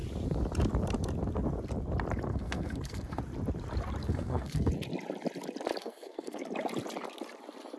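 Wind buffeting the microphone over surf on the shore, a loud low rumble that drops away abruptly about four and a half seconds in, leaving fainter surf and scattered light clicks.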